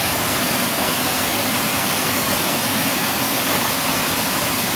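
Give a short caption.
Small waterfall on a river tributary, water splashing down two rocky cascades into a pool, making a steady, unchanging rush.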